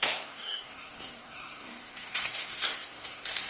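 Plastic spoon scraping and tapping crumbled granola on a paper plate: light, scratchy clicks and rustles, a few at first and then a quick run of them in the second half.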